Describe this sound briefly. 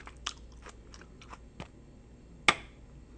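Close-miked chewing and biting of a meatloaf sandwich on an English muffin and gravy cheese fries, with many short wet mouth clicks and smacks.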